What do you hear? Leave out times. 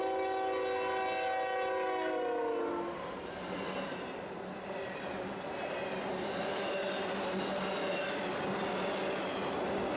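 Union Pacific freight locomotive air horn finishing a grade-crossing signal.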